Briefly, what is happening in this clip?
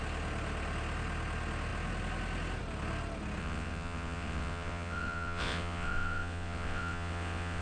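Compact machinery's engine running continuously, its pitch shifting as throttle and load change.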